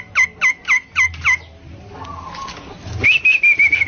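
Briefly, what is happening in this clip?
Caged Javan myna calling.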